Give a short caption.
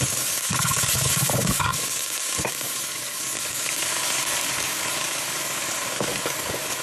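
Minced garlic and shallots sizzling in hot oil in a nonstick frying pan.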